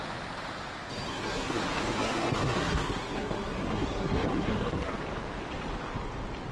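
Wind rushing over the microphone while riding, swelling in the middle with a couple of gusty low buffets.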